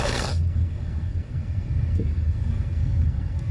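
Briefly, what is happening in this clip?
Suzuki car on the move, heard from inside the cabin: a steady low engine and road rumble.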